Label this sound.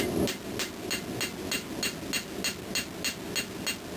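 hammer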